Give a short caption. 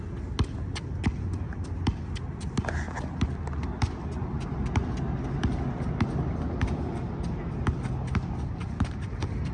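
A basketball dribbled on an asphalt court.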